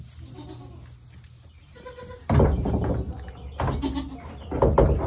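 Nigerian Dwarf goats bleating: three calls, the first about two seconds in and longest, then two shorter ones about a second apart.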